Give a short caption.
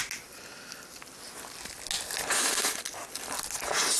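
Close-miked eating of a leaf-wrapped bite of cold sliced pork trotter with shredded vegetables: wet chewing and crunching with a few sharp clicks.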